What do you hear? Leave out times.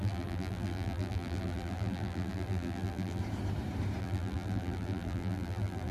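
Punni combine harvester's large engine running steadily under load as it cuts wheat and makes straw chaff, a continuous low hum with machinery noise over it.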